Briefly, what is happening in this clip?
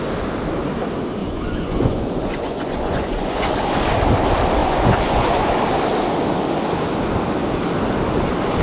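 Surf breaking and washing up the beach, with wind buffeting the microphone: a steady rushing noise with an uneven, gusting rumble underneath.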